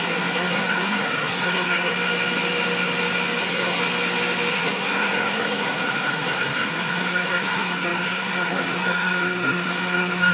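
Steady hum and rushing hiss of a grain load-out system running while the loading spout fills a hopper-bottom trailer, several even machine tones over the hiss.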